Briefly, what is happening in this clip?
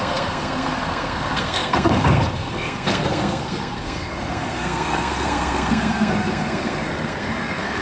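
Autocar automated side-loader garbage truck pulling up and emptying residential carts with its arm.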